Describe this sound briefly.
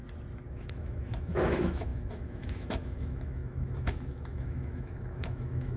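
Snap ring pliers and a steel retaining clip clinking and clicking as the clip is worked into place on a pump shaft against the lower bearing.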